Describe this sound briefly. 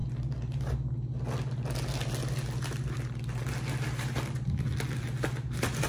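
Kitchen food-prep sounds over a steady low hum.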